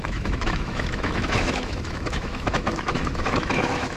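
Canyon Torque enduro mountain bike riding down a rocky singletrack: tyres crunching over loose stones and the bike rattling with many small, irregular knocks, over a steady low rumble.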